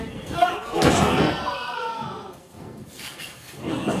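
Bodies hitting hard in a pro-wrestling shoulder block: a sharp thud right at the start and another, louder one about a second in, with a body landing on the ring mat. A man's voice follows.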